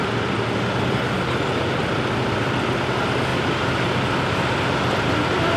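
School bus engine running, a steady, even sound without a break.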